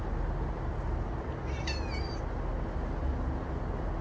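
A domestic cat gives one short, high meow about two seconds in, falling in pitch at the end, over a steady low background hum.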